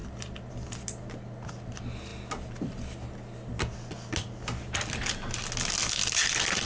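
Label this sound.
card pack wrapper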